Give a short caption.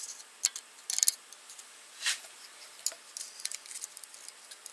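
Irregular small metallic clicks and ticks from a valve spring compressor and valve keepers being worked into a spring retainer on a VR6 cylinder head.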